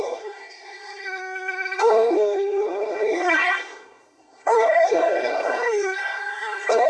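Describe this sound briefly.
A Rottweiler howling along to a conch shell being blown.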